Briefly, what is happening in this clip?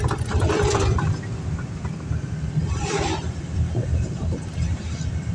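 Interior sound of a moving car: a steady low engine and road hum, with a few brief louder noisy rushes.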